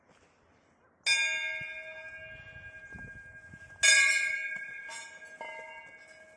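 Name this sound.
temple bell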